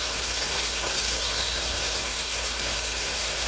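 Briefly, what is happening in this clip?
Food sizzling steadily in oil in a frying pan on the stove.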